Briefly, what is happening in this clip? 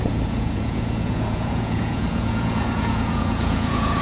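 Honda Gold Wing's flat-six engine running at low revs as the touring motorcycle rolls slowly, a steady low hum that swells and eases slightly.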